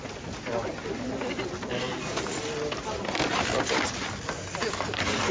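Indistinct chatter of several people at work around a table, with paper bags and plastic-wrapped food being handled. A couple of sharp crinkles about three to three and a half seconds in are the loudest sounds, and another comes near the end.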